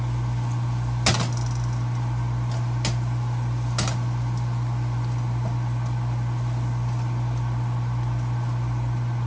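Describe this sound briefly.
A steady low hum throughout, under a faint sizzle from potatoes frying in a nonstick skillet. A few short clicks of a utensil against the pan.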